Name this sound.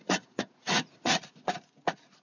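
roof tiles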